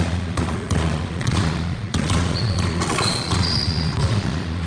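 Basketballs bouncing on a gym floor, a string of irregular sharp thuds echoing in the hall, the loudest about four seconds in. A few short high squeaks come in around the third second.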